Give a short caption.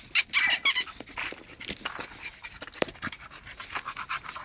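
Patterdale Terrier and Jagdterrier dogs playing.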